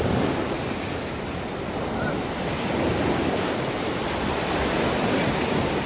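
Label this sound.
ocean waves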